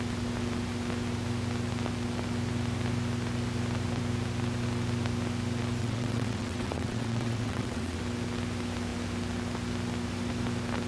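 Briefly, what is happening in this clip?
Steady low hum and hiss with a few faint scattered clicks: the background noise of an old film soundtrack.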